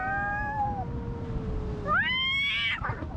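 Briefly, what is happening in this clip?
Two cats caterwauling at each other in long, wavering yowls, one sliding slowly down in pitch, the standoff cry before a fight.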